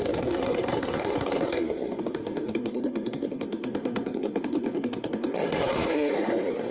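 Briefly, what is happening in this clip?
Large two-stroke chainsaw fitted with an aftermarket Ripsaw muffler pipe, revved hard.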